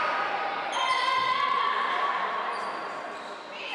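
Basketball game sounds in a sports hall: a basketball bouncing on the hardwood court amid players' and spectators' calling voices.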